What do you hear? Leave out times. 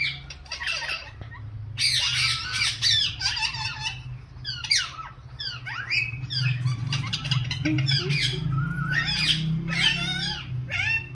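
Indian ringneck parakeets squawking and chattering: many short, sharp screeches and chirps, some sweeping up and down in pitch, in clusters throughout, over a low steady hum.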